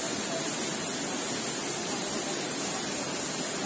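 Shuttle-less projectile weaving loom running at speed, a loud, steady mechanical noise with no breaks.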